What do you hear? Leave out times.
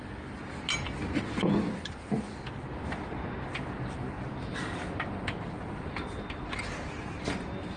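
Scattered metallic clicks, clinks and knocks of hand tools against a Toyota Coaster front brake caliper as it is pried loose with a screwdriver.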